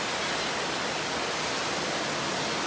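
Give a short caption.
Ocean surf: a steady, even wash of breaking waves, swelling and easing only gently.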